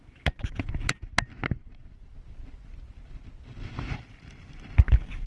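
Splashing and dripping water as a brown trout is let go from the hand into shallow water: a quick run of sharp splashes early on, a swish of water about three and a half seconds in, then a couple of dull thumps of handling noise near the end.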